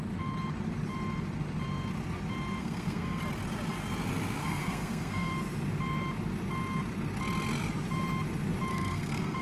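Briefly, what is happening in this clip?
Truck reversing alarm beeping at an even pace over a steady low engine rumble.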